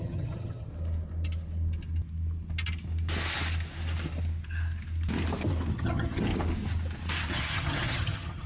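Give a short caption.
Gear being handled and rummaged through in the open back of a van: rustling of bags and clothing with scrapes.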